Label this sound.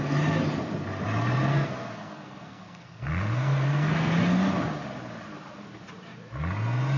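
car engine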